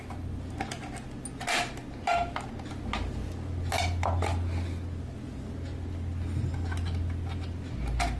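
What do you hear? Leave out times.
Scattered sharp plastic clicks and knocks from handling an automatic perfume dispenser's plastic housing and fitting a battery into it.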